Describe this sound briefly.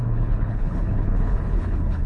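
Muffler-deleted exhaust of a Jaguar XF, heard from inside the cabin, its note following the throttle.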